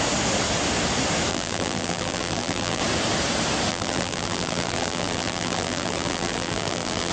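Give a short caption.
A waterfall's steady rushing, even and unbroken, with falling water spread over the whole range from deep to hiss.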